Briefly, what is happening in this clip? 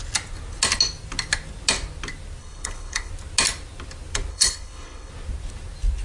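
Small spanner clicking and tapping on the metal nuts of a scooter switch's terminals as they are undone.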